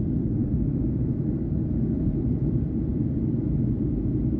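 Steady low rumble of a Boeing 737-900ER's CFM56-7B turbofan engines running at climb power, heard inside the passenger cabin at a window seat.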